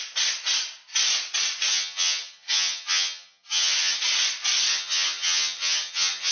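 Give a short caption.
Raptor bed-liner coating being sprayed through an air-fed schutz-type gun: a loud hiss of compressed air and spray.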